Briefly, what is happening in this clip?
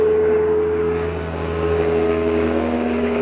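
Small propeller airplane flying overhead, its engine drone sinking slowly in pitch as it passes.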